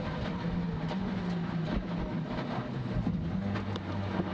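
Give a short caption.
Skoda World Rally Car's turbocharged four-cylinder engine running hard under load, heard from inside the cabin.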